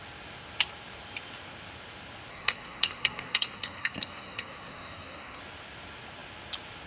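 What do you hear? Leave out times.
Computer keyboard keys clicking as a short command is typed: a few scattered keystrokes.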